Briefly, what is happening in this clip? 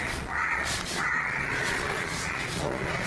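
Crows cawing again and again, irregular calls spread throughout.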